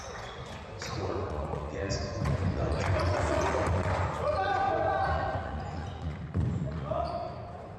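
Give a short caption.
A basketball game in an echoing gym: a ball bouncing on the hardwood court again and again, with players' footsteps and shouting voices.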